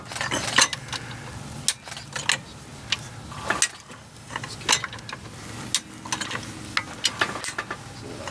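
Hi-Lift jack being pumped to lift a vehicle by its wheel: the steel climbing pins snap into the holes of the perforated bar with sharp metallic clacks, coming irregularly about once or twice a second with each stroke of the handle.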